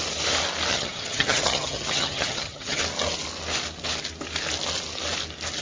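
A spatula stirring a thick mashed-vegetable mixture in an Instant Pot's steel inner pot: irregular soft scrapes and knocks against the pot.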